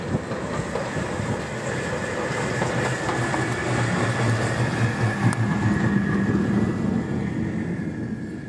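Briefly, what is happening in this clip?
Class 09 diesel shunter running light engine past.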